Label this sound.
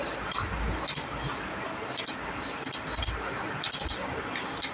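computer mouse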